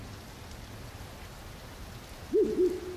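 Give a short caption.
Steady rain falling.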